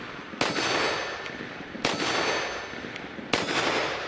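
Walther WMP semi-automatic pistol in .22 Magnum (.22 WMR) firing three shots about a second and a half apart. Each sharp report is followed by a long, fading echo.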